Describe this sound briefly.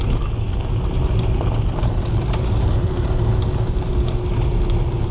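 Land Rover Freelander driving along a gravel track, heard from inside the cabin: the engine runs under load over a steady, heavy low rumble of tyres and road noise, with scattered light clicks and rattles.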